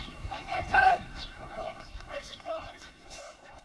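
Voices of several people talking and calling out across an open softball field, the words unclear; the voices fade out near the end.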